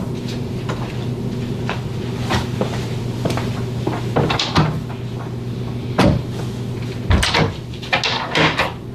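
A door being shut and secured: scattered knocks and latch clicks, the loudest group coming in the second half, over a low steady hum.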